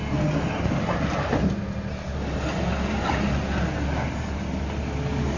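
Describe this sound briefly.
Volvo EC300EL crawler excavator's diesel engine idling steadily.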